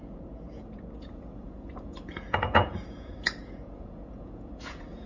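A man drinking eggnog from a glass: swallowing sounds about two and a half seconds in, then a sharp click about a second later.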